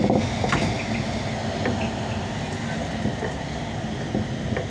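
Inside a Solaris Urbino 18 III articulated city bus under way: steady engine and road rumble with scattered short rattles and clicks from the cabin.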